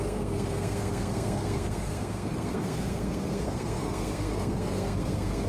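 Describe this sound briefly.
Boat engine running at a steady speed, a constant low drone, with wind buffeting the microphone.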